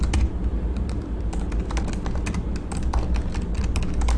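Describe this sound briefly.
Typing on a computer keyboard: a quiet, irregular run of key clicks as a line of code is entered.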